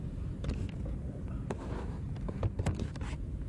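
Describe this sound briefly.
Scattered clicks and knocks from the camera being handled and turned.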